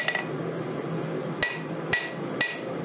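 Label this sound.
hammer on anvil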